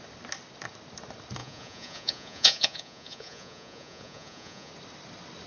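Small plastic LEGO bricks clicking and tapping against each other as they are handled and pressed together, a scattering of light clicks, the loudest pair about two and a half seconds in, then only faint handling.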